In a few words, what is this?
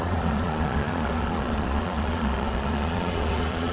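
traffic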